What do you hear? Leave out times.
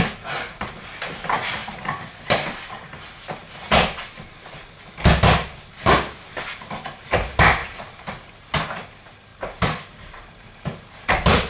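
Gloved punches smacking into handheld punch mitts.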